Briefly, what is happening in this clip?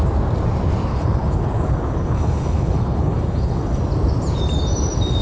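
Outdoor woodland ambience: scattered short bird chirps and calls over a steady low rumble of background noise.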